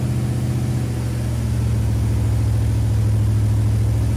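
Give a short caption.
Freshly assembled 440 big-block V8 with a tunnel ram and two carburetors, running steadily at a fast idle.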